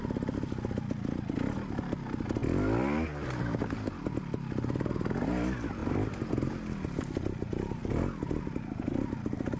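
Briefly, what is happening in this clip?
Trials motorcycle engine running at low throttle through a rocky section.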